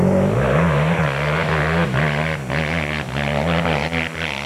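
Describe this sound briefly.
Off-road dirt bike engines revving, the pitch repeatedly rising and falling as the throttle is worked.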